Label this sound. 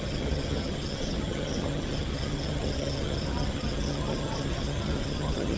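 insect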